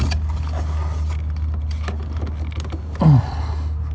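Clicks and plastic rattles of hands unsnapping the wiring harness connector on a GM transmission control module, over a steady low hum. About three seconds in comes one short, loud squeak that falls quickly in pitch.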